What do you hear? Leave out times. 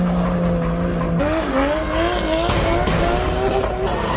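Drift cars sliding sideways: engines revving hard, their pitch repeatedly climbing and dropping back, over a continuous tyre squeal.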